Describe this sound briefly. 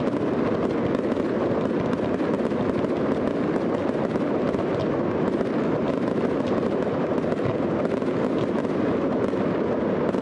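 Aerial fireworks display: shells bursting and crackling in a dense, continuous barrage, with many sharp cracks over a steady rumble.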